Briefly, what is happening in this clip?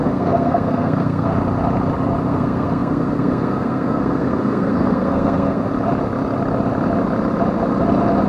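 Adventure motorcycle engine running steadily at a constant cruising speed of about 50 km/h, heard from a camera mounted on the bike, over a steady rush of wind and road noise.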